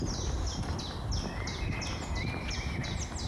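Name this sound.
bird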